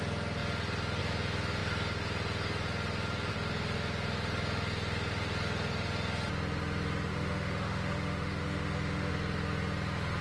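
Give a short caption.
Cub Cadet riding lawn mower's engine running steadily while the homemade front-end loader's hydraulics are worked.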